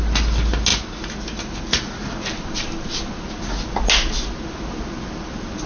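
Hands handling a small clear plastic storage box and a paper label: a few faint, scattered clicks and taps, the sharpest about four seconds in.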